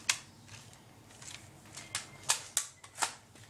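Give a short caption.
Irregular plastic clicks and knocks from an airsoft light machine gun being handled and set on its bipod.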